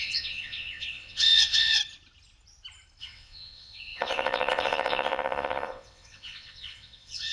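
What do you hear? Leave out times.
Wild birds chirping and calling in winter woodland, picked up by a trail camera.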